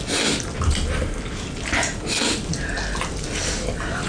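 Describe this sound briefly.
Close-up wet chewing and lip-smacking of two people eating rice and pork with their hands, with a few louder smacks.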